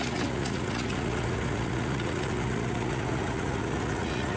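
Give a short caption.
Yanmar mini excavator's diesel engine running under hydraulic load as it levers itself on its boom and tracks between a flatbed truck's steel deck and the ground, the engine pitch shifting as the hydraulics work. Several sharp metal clanks from the tracks and bucket striking the deck, with a wheel loader's engine also running.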